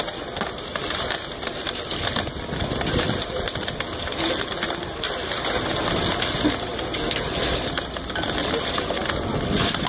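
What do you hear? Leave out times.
Motor-driven rotary sand sieving machine running, with sand and gravel rattling and clattering in its turning mesh drum.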